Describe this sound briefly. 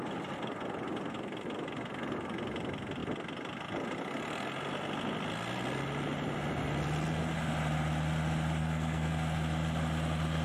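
Shibaura compact tractor's engine driving a rotary levee former through paddy mud.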